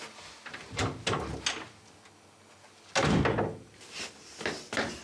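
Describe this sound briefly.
A door being handled with a few clicks and rattles.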